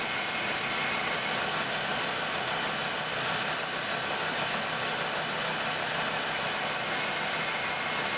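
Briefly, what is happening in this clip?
Colchester Student metal lathe running steadily while its tool turns the edge of a spinning copper disc, rounding the sharp edge off, with a faint steady whine over the machine noise.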